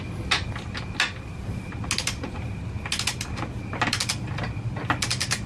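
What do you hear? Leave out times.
Ratchet wrench clicking as it tightens a swingarm axle nut.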